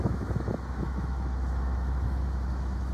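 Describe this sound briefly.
Case IH 7120 Magnum tractor's six-cylinder turbo diesel engine running as the tractor drives away, its steady hum fading with distance.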